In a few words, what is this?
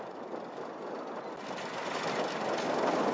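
construction machinery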